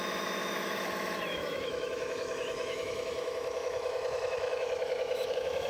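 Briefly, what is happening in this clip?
Radio-controlled scale model machine running with a steady engine-like drone.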